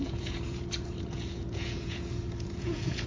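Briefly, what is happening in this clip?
Plastic bags holding homemade jelly crinkling and clicking as they are handled and bitten, in short scattered bits over a steady faint hum.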